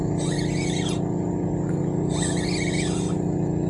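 A small engine running at a steady, unchanging speed. A higher-pitched chirring sound comes and goes three times over it.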